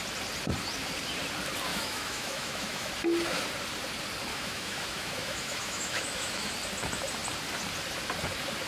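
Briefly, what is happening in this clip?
Hatchet chopping a wooden pole to a point.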